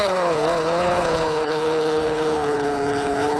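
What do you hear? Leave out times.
Racing quadcopter's four MT2204 2300kv brushless motors spinning three-blade props, a loud, steady buzz heard from the onboard camera. The pitch holds level.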